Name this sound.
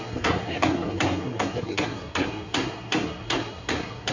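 hammer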